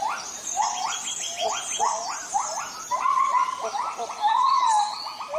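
Rainforest animals calling: a string of short rising whistled notes about twice a second, then from about halfway a fast, even pulsing call, with higher chirps above.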